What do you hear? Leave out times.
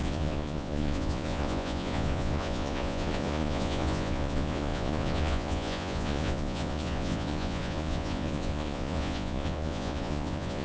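A boat engine running steadily, its low hum under a constant rush of wind and water.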